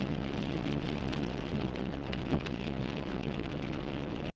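Rain hitting the windscreen and roof of a pickup truck, heard from inside the cab as a dense hiss of small ticks over the vehicle's steady low engine hum. The sound cuts off suddenly near the end.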